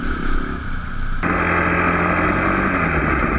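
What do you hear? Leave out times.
Motorcycle engine running while being ridden, in several stretches cut together.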